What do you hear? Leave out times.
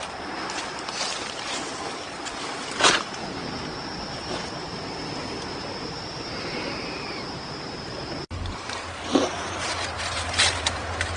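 Outdoor garden sound.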